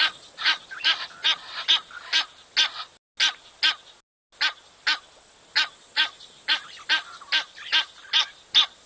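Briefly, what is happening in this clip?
Leopard lapping water.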